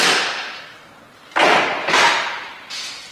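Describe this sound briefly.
Steel towbar knocking against the car's chassis legs as it is offered up and fitted.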